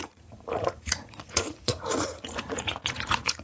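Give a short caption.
Close-miked eating: crunching, biting and chewing of crispy sauce-coated fried chicken, with irregular crackly bites.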